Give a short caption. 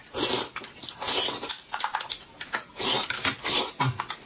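Close-up eating sounds: a rapid, irregular run of wet chewing and lip-smacking clicks.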